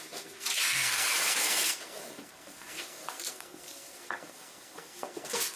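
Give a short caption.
Handling noises from oil-painting tools: scattered clicks and knocks of brushes and palette knife against the palette and easel.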